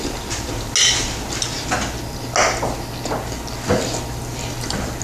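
Metal forks and a knife clinking against plates and dishes, a few short sharp clinks, the loudest about two seconds in, over a low steady hum.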